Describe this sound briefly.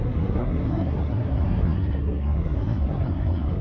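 Steady wind rumble on the microphone over a motorbike running at cruising speed on an open road, with no change in pace.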